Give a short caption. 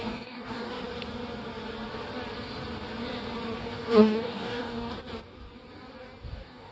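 Honey bees buzzing at a hive entrance as they fly in and out.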